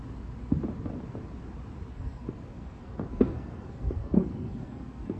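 Distant fireworks going off: several dull, low bangs scattered over a few seconds, the loudest a little past halfway, over a steady low rumble of background and wind noise.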